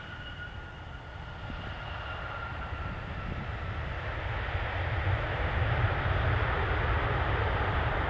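Boeing 737-700's CFM56-7B jet engines in reverse thrust on the landing rollout: a broad jet roar with a deep rumble that builds over the first five seconds or so and then holds. A high whine fades out in the first three seconds.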